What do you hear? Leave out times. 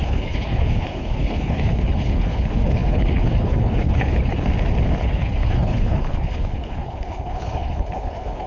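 Wind buffeting the microphone of a camera riding on a moving mountain bike, a steady low rumble, with faint ticks and rattles of the tyres and bike rolling over a gravel trail.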